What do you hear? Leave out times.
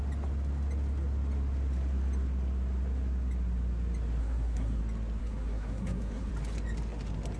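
A four-wheel-drive jeep's engine running as it drives over a rough mountain dirt track, making a heavy low rumble.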